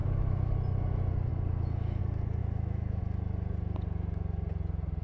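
TVS Ntorq 125 scooter's single-cylinder engine running as the scooter rolls off the throttle and slows down, its sound slowly getting quieter and beginning to pulse near the end.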